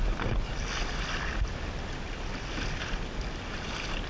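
Water sloshing against a kayak hull with wind on the microphone, with a few short knocks of fishing gear being handled in the kayak about half a second in.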